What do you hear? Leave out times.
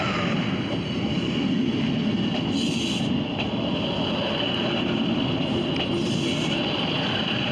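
Class 156 Super Sprinter diesel multiple unit passing close by, its diesel engines running with a steady high whine that grows louder as it draws near.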